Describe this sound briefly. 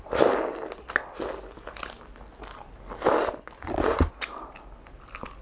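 Close-miked mukbang eating: crunchy bites into crispy fried chicken and crispy pork crackling, with chewing between them.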